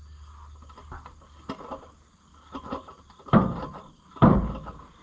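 A few light metal clicks and clanks, then two heavy knocks about a second apart, from working the bent exhaust pipe of an Oliver 1450 tractor back toward shape.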